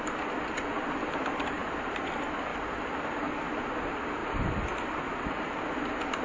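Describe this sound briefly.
Scattered light key clicks from typing on a computer keyboard, over a steady background hum and hiss.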